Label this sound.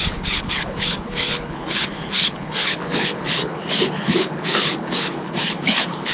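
spray can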